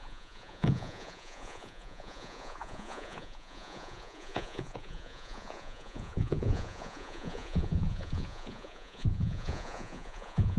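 Shallow river water sloshing and splashing around a plastic sit-on-top kayak and wading bare feet. A couple of sharp knocks come about a half and four seconds in, and there are some dull low bumps later.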